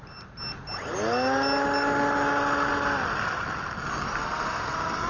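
Electric motor and propeller of an FMS Dragonfly RC plane spinning up with a quick rising whine about half a second in, holding a steady pitch for about two seconds, then throttled back. Near the end it is throttled up again to a higher pitch for the takeoff run.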